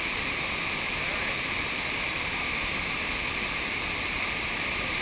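Steady rushing of a waterfall and of the creek cascading over the rocks below it.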